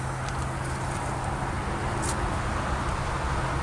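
Steady low background hum with a faint, brief tick a little over two seconds in.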